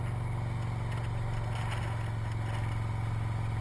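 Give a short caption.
Victory motorcycle's V-twin engine running steadily under way, with a rush of wind and road noise over it.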